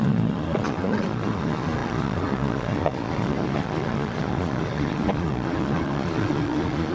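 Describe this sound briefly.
Volk's Electric Railway car running along its narrow-gauge track, with a steady rumble of wheels on rail and a low motor hum.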